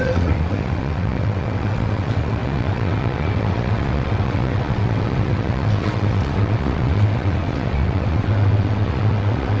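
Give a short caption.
Interior of an MTR M-Train subway car.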